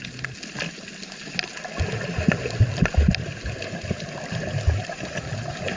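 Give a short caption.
Underwater coral-reef ambience recorded by a submerged camera.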